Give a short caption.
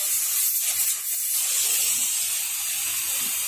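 Gas blowtorch flame hissing steadily while it melts lead into a battery terminal mould, swelling and easing a few times.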